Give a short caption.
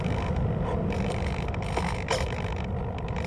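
Wind rushing over the onboard camera of a gliding Hobbyking Cloud Surfer RC foam plane, its motor stopped.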